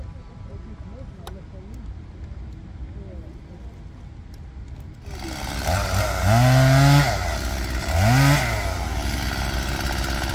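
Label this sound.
chainsaw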